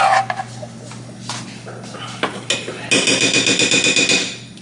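A metal spoon clinking against a small metal saucepan of melted queso: a couple of single clinks, then about a dozen quick, ringing taps in just over a second, a little past halfway.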